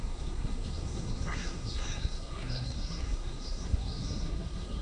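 A small songbird chirping in a run of short, high notes from about half a second in until near the end, over a steady low outdoor rumble.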